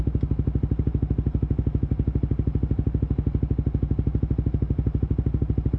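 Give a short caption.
Motorcycle engine idling steadily at a stop, its pitch unchanging.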